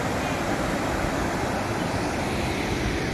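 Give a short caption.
Steady rushing of river water spilling over a row of low cascades, with wind buffeting the microphone.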